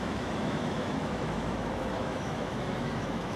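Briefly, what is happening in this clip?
Steady low rumble of road traffic and outdoor town noise.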